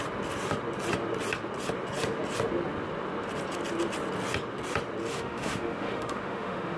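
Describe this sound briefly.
Brush scrubbing a printed circuit board: a fast, irregular run of short scratchy strokes over a steady background noise.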